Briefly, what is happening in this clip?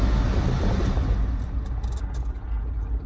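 Car engine idling with a steady low rumble, heard inside the car's cabin.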